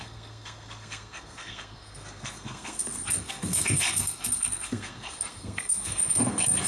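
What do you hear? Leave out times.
Small dogs, a toy poodle among them, playing together: short bursts of dog vocalizing several times, amid scattered light clicks and knocks.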